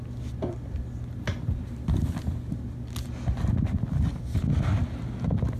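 Handling noise: irregular soft knocks, taps and light rustles of hands working with insulated wires and small tools, busier from about one and a half seconds in.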